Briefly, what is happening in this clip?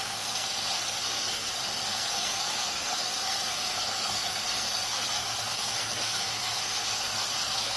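Condensate water and compressed air blasting steadily out of the open drain valve at the bottom of an Ingersoll Rand air compressor tank and spraying onto concrete, a loud, continuous hiss. Water that has built up over years of the tank going undrained is being forced out. A steady low hum runs underneath.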